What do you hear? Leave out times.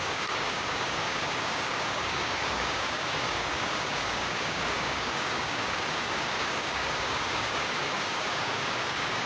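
Steady, even hiss.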